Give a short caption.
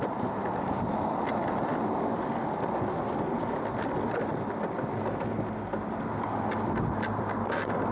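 Backfire Ranger X2 all-terrain electric skateboard rolling along a paved road: a steady rolling noise from its wheels, with sharp knocks and clicks now and then.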